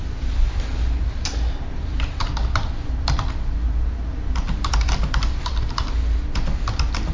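Keystrokes on a computer keyboard, typing a short phrase in a few irregular runs with pauses between, over a steady low hum.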